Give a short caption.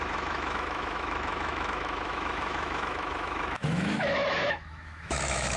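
Tractor engine running steadily.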